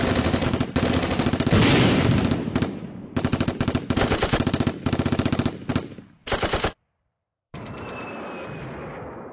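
Automatic rifle and machine-gun fire in rapid repeated bursts, which cuts off suddenly about six and a half seconds in. After a brief silence comes a quieter hiss with a thin, steady high tone.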